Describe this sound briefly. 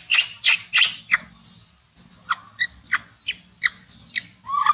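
Short high-pitched chirping calls in small clusters.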